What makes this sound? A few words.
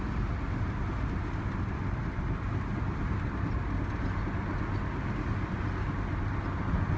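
car engine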